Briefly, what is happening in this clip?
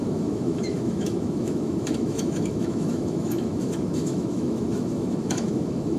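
Small irregular clicks and taps as gloved hands slide the collimator lamp's shield housing back into place on the X-ray machine's collimator.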